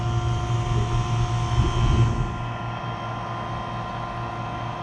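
Electric vacuum pump running steadily, pulling a vacuum on a bell jar to degas freshly poured investment plaster. A higher hiss of air through the just-opened vacuum valve rides over the hum and ends about two and a half seconds in.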